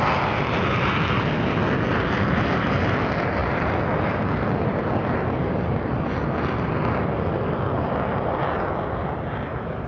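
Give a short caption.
Two Saab JAS 39 Gripen C fighters' single Volvo RM12 turbofan engines at takeoff power, just after lift-off and climbing away together.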